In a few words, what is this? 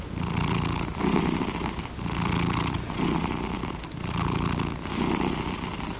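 cat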